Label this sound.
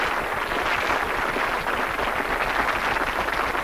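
audience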